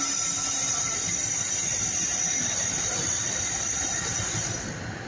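Colas Rail freight train running past on the rails: a steady rumble of wheels on track with a high whine over it. The sound drops away about five seconds in.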